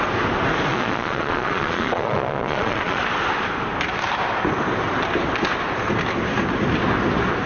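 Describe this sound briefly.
Ice hockey play: skate blades scraping and carving the ice.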